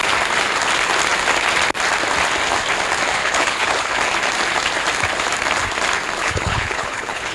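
Audience applauding, the clapping gradually dying down toward the end.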